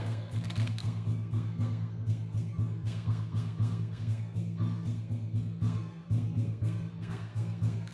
Hami St., Datong Dist., Taipei City - Firecrackers and fireworks
temple fair, Firecrackers and fireworks sound
Taipei City, Taiwan